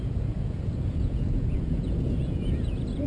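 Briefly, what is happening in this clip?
Small birds chirping faintly over a steady low outdoor rumble.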